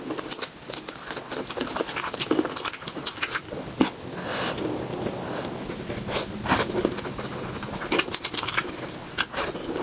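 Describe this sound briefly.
Close-miked eating sounds sped up to triple speed: rapid wet chewing, lip smacking and mouth clicks as egg curry and rice are eaten by hand.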